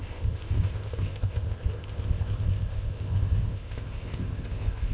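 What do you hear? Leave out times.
Wind buffeting the microphone of a camera mounted on a moving mountain bike. Underneath are the bike's knobby tyres rolling over a dirt trail and scattered clicks and knocks as it goes over bumps.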